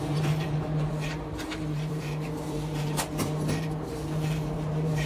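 Steady low hum of a motor running in the workshop, faltering briefly just under two seconds in, with irregular clicks and scrapes from hand work on a moulded rubber hose held in a bench vise.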